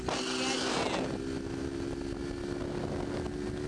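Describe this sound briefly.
Motorcycle engine running at steady road speed with wind rushing on the microphone.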